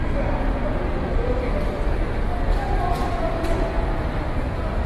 Taoyuan International Airport, Taiwan - At the airport hall
At the airport hall